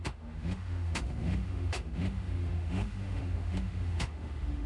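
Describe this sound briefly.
A remapped Vauxhall Corsa's engine is blipped again and again, and its exhaust cracks with sharp pops and bangs between the revs.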